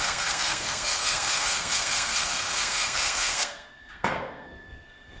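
A compressed-air blow gun blasts steadily on a fresh weld seam in sheet steel, cooling it so the panel doesn't warp from the heat. It cuts off abruptly about three and a half seconds in, and a shorter blast follows about half a second later.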